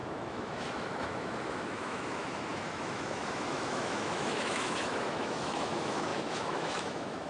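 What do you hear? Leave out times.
Small waves breaking and washing through shallow beach surf.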